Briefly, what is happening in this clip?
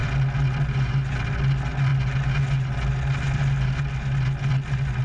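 Wolf Pitts Pro aerobatic biplane's piston engine and propeller running steadily at low power on the ground, heard close up from a camera mounted on the outside of the airframe, with a strong low drone.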